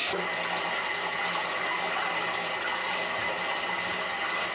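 Bathroom tap running, its stream splashing over a glass jar held in the sink basin. The jar is being shocked with alternating hot and cold water to crack it apart along its score lines.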